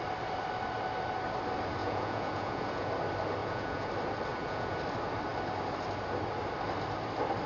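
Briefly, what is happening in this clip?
Kintetsu 1000 series electric train running, its motor and gear whine climbing slowly in pitch as it gains speed, over a steady rumble of wheels on rail.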